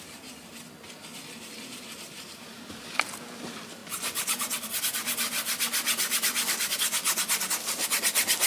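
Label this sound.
paintbrush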